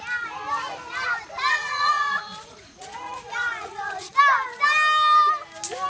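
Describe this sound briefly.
A group of young children chattering and calling out over one another in high voices, with several louder calls.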